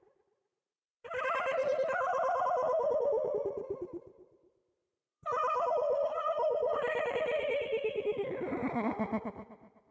Comic Ghost Voice
Believe it or not, only an echo filter was used... Don't know why my body makes such noises ehe.
boo, rpg, voice, comic, sweet, ghost